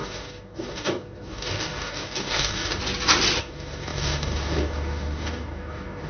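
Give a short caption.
Plastic cling film rustling as it is unrolled and wrapped around a lump of cookie dough.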